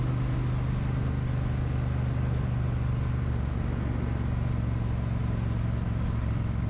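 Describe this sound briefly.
A road vehicle's engine running steadily on the move.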